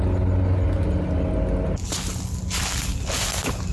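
Outdoor ambience picked up by a phone's microphone: a low steady rumble with faint hum tones. About halfway through it changes abruptly to irregular rustling and crackling.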